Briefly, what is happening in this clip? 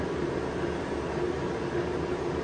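Cabin sound of a New Flyer C40LF natural gas transit bus driving at low speed.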